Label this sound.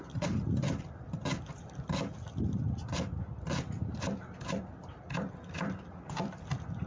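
knife chopping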